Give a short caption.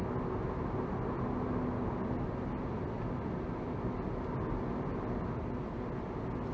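Steady road noise inside a moving car: tyre roar and engine hum.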